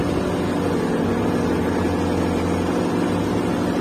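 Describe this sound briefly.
Diesel engine of a backhoe loader running close by.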